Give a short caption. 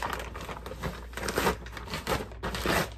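Large plastic packaging bag crinkling and rustling as it is handled, in a few louder bursts.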